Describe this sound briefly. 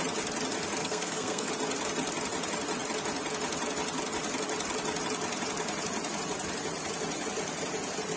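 Sisma automatic gold chain-making machine running at high speed, making a fast, even mechanical clatter with a steady hum.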